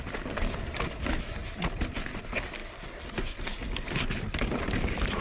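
Mountain bike rattling down a rocky trail: tyres rolling over stones and the bike knocking and clattering with irregular sharp hits, over a steady low rumble.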